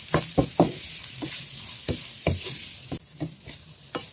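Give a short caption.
A plate clatters against a steel bowl as it is lifted off.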